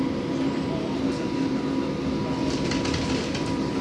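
Streetcar (tram) running, heard from inside the car: a steady rumble with a constant electric hum, and a few faint ticks about three seconds in.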